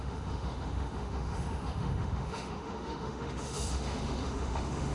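A bus running, a steady low rumble of engine and road noise with a few faint clicks.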